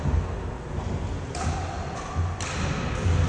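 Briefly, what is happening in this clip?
Badminton play in a large hall: several sharp racket-on-shuttlecock hits.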